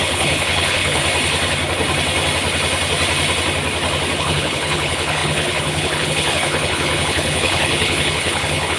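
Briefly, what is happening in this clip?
Large band sawmill running and cutting lengthwise through a wide, flat trembesi (rain tree) log: a steady, even machine hum.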